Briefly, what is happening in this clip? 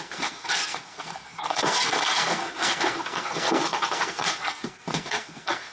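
A cardboard shipping box being folded into shape by hand: irregular scraping and creasing of the flaps, with sharp clicks and bursts of rustling.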